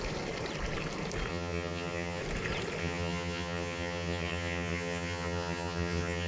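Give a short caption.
Outdoor ambience beside a pond: a steady even hiss.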